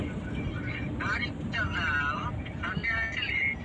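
Steady road and engine rumble inside the cabin of a moving Suzuki car, with voices over it.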